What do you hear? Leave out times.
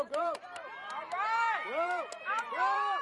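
Many young voices shouting and calling out together, overlapping in rising-and-falling yells, with sharp clicks scattered through.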